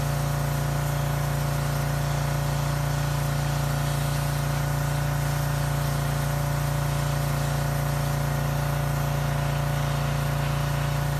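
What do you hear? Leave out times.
Gas-engine pressure washer running steadily, its engine drone mixed with the hiss of the high-pressure water spray.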